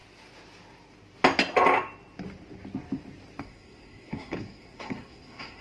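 Cookware clatter: a loud burst of metal knocks and clinks about a second in, as the omelette's frying pan is handled on the stove, followed by a run of lighter, scattered knocks and clinks. A faint frying sizzle fades at the start.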